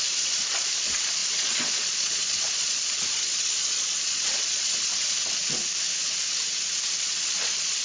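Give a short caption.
A beef burger patty and buns frying in lard on a stovetop griddle: a steady, high sizzle with occasional small pops of spitting fat.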